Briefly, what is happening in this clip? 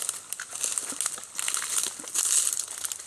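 Footsteps crunching and crackling through dry bamboo sticks and fallen leaves, in irregular bursts.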